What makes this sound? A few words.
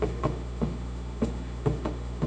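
keyboard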